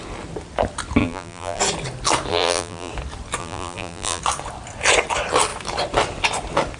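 A person eating a grilled chicken meal close to the microphone: irregular bites and crunches with wet chewing in between, the loudest crunch about two seconds in.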